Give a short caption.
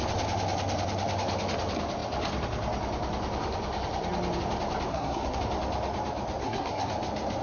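Indesit WIL 85 front-loading washing machine spinning two wet towels at speed.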